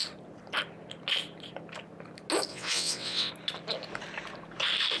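Slime squelching and crunching in short, irregular bursts, the strongest near the start and about five seconds in.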